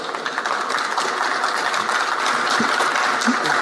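Audience applauding steadily: many hands clapping.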